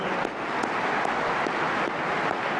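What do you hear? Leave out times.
Large crowd applauding, a steady wash of clapping.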